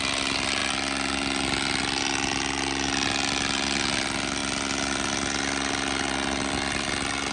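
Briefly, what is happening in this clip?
Tractor diesel engine running steadily at idle.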